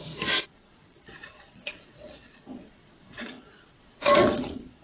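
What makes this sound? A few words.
frying oil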